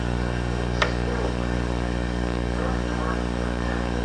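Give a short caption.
Steady low electrical hum with several overtones. A faint held tone sounds early on, and a few faint clicks come and go.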